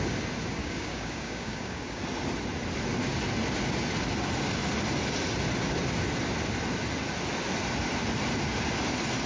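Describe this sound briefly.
Sea waves washing and splashing against a stone seawall.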